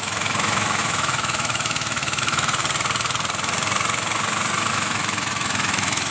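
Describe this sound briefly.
Small engine-powered rice thresher running steadily as bundles of rice stalks are fed into its drum.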